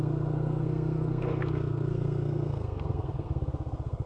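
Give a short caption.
Yamaha R15's single-cylinder four-stroke engine running steadily at low speed.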